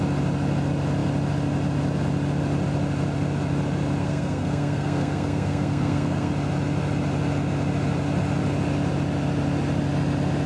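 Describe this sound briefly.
Light aircraft engine and propeller droning steadily in cruise, heard from inside the cockpit.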